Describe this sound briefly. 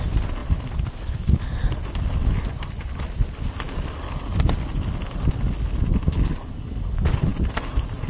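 Mountain bike riding fast down a dirt downhill trail: a steady low rumble of tyres and air over the microphone, broken by frequent sharp rattles and knocks from the bike over bumps.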